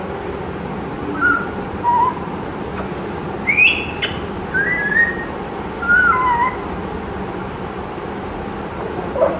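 Young African grey parrot giving about half a dozen short whistles and chirps, spaced out, some gliding up or down in pitch; the loudest, about three and a half seconds in, rises sharply.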